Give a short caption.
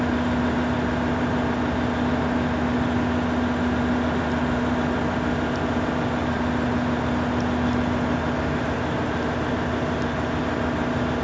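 KiHa 25 diesel railcar standing with its diesel engine idling: a steady, unchanging hum with one constant tone.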